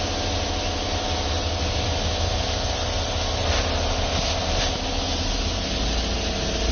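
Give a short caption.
Compressed air hissing steadily through a hose into a large tractor inner tube, inflating it so the puncture can be found, over a steady machine hum.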